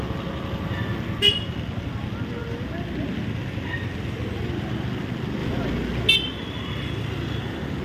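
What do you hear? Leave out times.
Roadside traffic on a wet road: vehicles passing with a steady low rumble and tyre noise.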